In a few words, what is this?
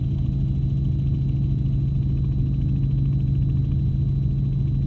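aircraft engine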